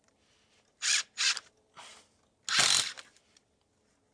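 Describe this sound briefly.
Cordless drill/driver running in several short bursts as it drives screws through cable clips into a stucco wall to fasten a coaxial cable.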